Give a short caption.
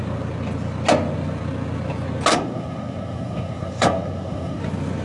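Tractor-drawn seedling transplanter running with a steady low hum.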